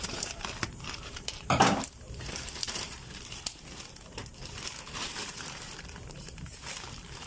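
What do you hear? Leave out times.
Thin black plastic courier pouch crinkling and rustling as it is handled, torn and cut open with scissors, in irregular crackles throughout.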